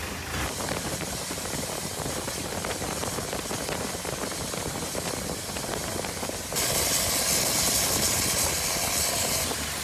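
Motorboat engine running steadily with a low hum, a louder hiss joining it about six and a half seconds in.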